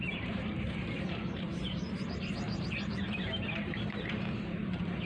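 Small birds chirping here and there over a steady low outdoor hum, with one sharp tick about four seconds in.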